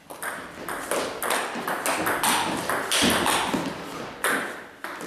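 Table tennis rally opening with a serve: the celluloid ball clicks off the rubber-faced bats and bounces on the table in quick alternation, several sharp ticks a second.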